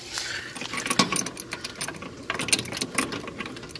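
Metal tools clinking and clanking as an adjustable wrench is handled and set onto an air conditioner's brass service valve: a run of short irregular clicks and knocks, the sharpest clank about a second in.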